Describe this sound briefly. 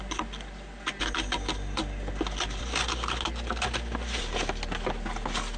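Large cardboard box being opened and unpacked: flaps flexing and packing material rustling and scraping as a run of irregular clicks and crackles.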